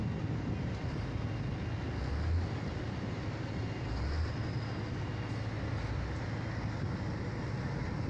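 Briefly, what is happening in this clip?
Big truck engines running with a loud, steady low rumble.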